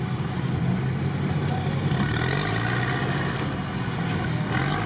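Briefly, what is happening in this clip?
Off-road vehicle's engine heard from inside its cab, revving up and falling back over and over as it drives on rear-wheel drive.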